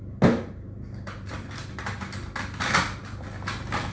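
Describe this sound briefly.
Pens and small stationery handled against a tin pencil case.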